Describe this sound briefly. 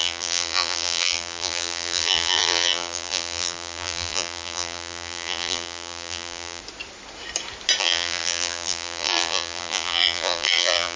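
Cutlery clinking and scraping against plates and dishes in irregular bursts of sharp clicks and short rattles.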